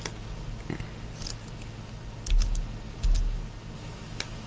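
Scattered single clicks of a computer mouse and keyboard over a faint steady low hum, with two low thumps about two and a half and three and a quarter seconds in.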